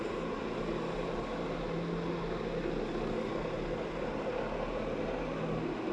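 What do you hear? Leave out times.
Personal watercraft engine running hard to drive a Flyboard's water jet through its hose, with water rushing and churning around it; the engine note wavers slightly up and down as the throttle is eased and opened.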